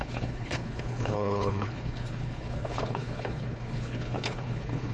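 Plastic dashboard trim panel being handled and pressed back into place: a series of light clicks and knocks, over a steady low hum.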